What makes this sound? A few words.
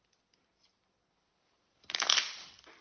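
slime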